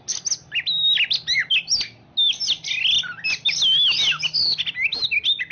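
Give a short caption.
Oriental magpie-robin singing nonstop: a loud, rapid run of sharp, varied whistles and chirps.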